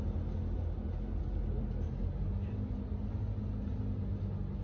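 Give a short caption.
Volvo B7RLE bus's rear-mounted six-cylinder diesel engine and road rumble heard from inside the passenger cabin while the bus drives.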